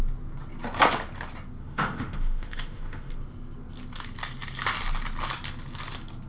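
Upper Deck hockey card pack wrappers crinkling and tearing as packs are ripped open by hand: two short bursts, then a longer stretch of crinkling a few seconds in.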